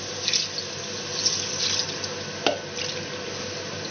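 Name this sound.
pouring water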